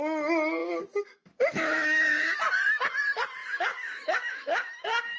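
A person laughing: a wavering, warbling laugh for about a second and a half, then after a short break a run of repeated bursts of laughter, about two to three a second.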